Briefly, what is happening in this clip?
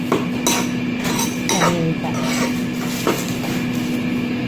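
Metal fork stirring a thick cucumber-and-yogurt mix in a ceramic bowl, with the soft scrape of stirring and sharp, irregular clinks as the fork hits the bowl.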